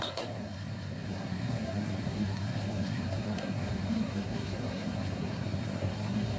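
Metal spatula stirring and scraping vegetables in a steel kadai, with a pair of ringing metal clinks about a third of a second in. Under it runs a steady low kitchen hum.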